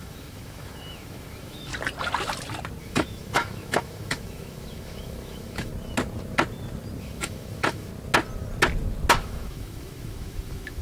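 Knife chopping through a fish on a wooden cutting board: about a dozen sharp knocks, often in pairs, after a short scraping rustle about two seconds in.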